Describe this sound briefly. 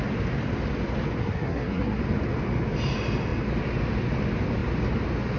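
Steady road and engine noise heard from inside a moving car's cabin: a continuous low rumble of tyres and engine at cruising speed.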